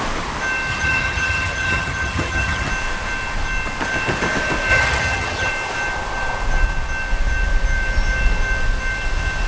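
Air horn of a Norfolk Southern GE AC44C6M diesel locomotive sounding one long, steady chord-like blast that begins about half a second in, over the low rumble of the approaching train, which grows louder in the second half.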